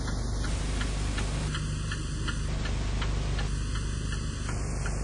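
Clock ticking faintly, with fast, even ticks.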